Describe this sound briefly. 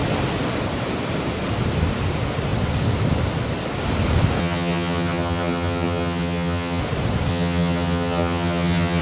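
River white water rushing over rocks: a steady, dense rushing noise.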